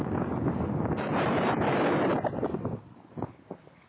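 Wind buffeting the microphone: a loud rushing noise that swells to its loudest in the middle and drops away sharply about three seconds in.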